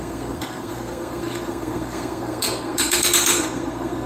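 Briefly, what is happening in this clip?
Two short runs of quick clicks and taps from a metal teaspoon against the bouillon paste jar and the pot, as a teaspoon of Better Than Bouillon base is scooped out and knocked into the water.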